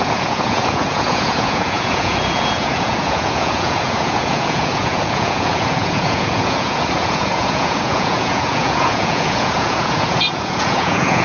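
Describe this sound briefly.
Steady rushing roar of the flooded Palar river pouring beneath a road bridge, mixed with road traffic passing on the bridge.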